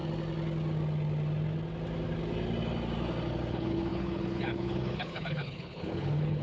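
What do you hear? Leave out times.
Diesel engine of a heavily loaded semi-truck (about 55 tonnes) pulling steadily in first gear, heard inside the cab.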